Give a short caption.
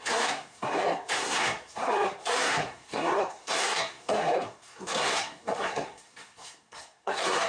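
Hand plane taking rapid, repeated strokes across a rough-sawn wooden slab, each pass a loud rasping shave of the blade through the wood.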